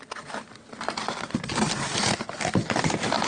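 Cardboard box packaging and wrappings rustling, crinkling and scraping as hands take items out of the box, with several sharp clicks; it thickens into a steady run of crackling about halfway through.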